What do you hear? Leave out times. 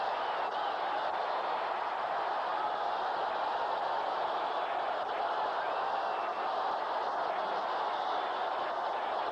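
Stadium crowd cheering loudly and steadily as a kickoff is returned for a touchdown.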